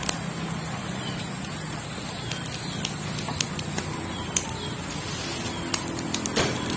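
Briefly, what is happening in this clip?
Rustling of netting and light clicking of wire hoops as a stack of collapsible crab traps is handled and unfolded, with scattered sharp crackles.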